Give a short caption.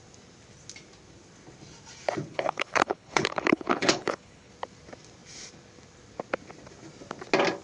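Thin, lightly cooked maida samosa sheets being peeled apart by hand on a dosa tawa.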